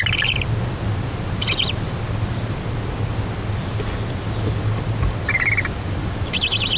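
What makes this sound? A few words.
barn owl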